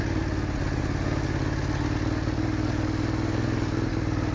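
Ducati Monster 821's L-twin engine running at a steady speed as the motorcycle is ridden over a rough, stony dirt road.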